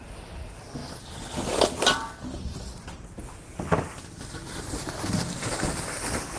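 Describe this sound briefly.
Plastic wrap and cardboard packaging rustling as parts are handled and lifted out of a shipping box.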